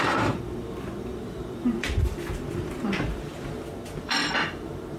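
Scattered brief kitchen handling noises around a stovetop and frying pan: a short rush of noise at the start, a couple of soft low knocks, and a louder, sharper noise a little past four seconds in.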